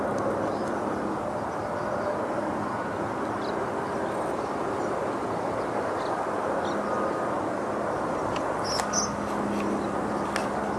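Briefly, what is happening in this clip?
Steady outdoor background noise with scattered short, high bird chirps over it.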